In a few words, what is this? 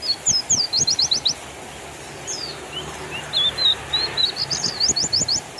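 white-eye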